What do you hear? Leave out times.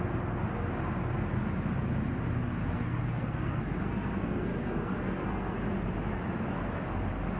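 Motorcycle engine running at low speed as the bike rolls slowly across a ferry's enclosed vehicle deck, a steady low rumble with other motorcycles running nearby.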